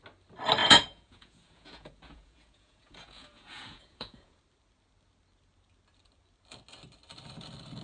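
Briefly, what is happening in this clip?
Handsaw cutting through a wooden blank held in a vise.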